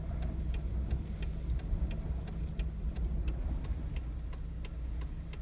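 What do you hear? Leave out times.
Car engine running steadily, heard from inside the cabin.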